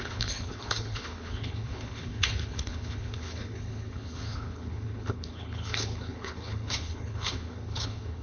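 Fresh lettuce leaves crackling and rustling as they are handled and folded by hand, with scattered sharp clicks and, near the end, wet bites and chewing, over a steady low hum.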